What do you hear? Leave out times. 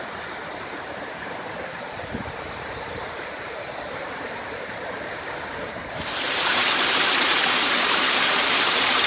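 Waterfall.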